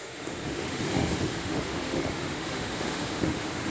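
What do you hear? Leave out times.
Sea water surging and foaming through a gap between rocks, with wind buffeting the microphone.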